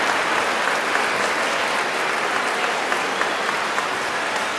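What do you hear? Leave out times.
Audience applauding in a concert hall, the clapping gradually dying down.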